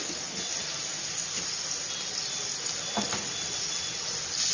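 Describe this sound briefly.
Ginger-garlic paste and ground spices sizzling in oil in a wok as the masala is fried down.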